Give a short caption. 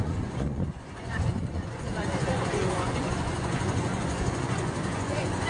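Outdoor background of people talking.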